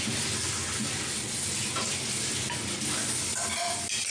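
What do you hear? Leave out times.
Tamarind gravy with lentil dumplings simmering in an aluminium pot on a gas burner: a steady bubbling hiss, with a few light metal clicks from the pot.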